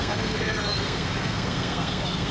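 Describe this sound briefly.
Jammed city traffic: a steady din of idling car, autorickshaw and motorcycle engines.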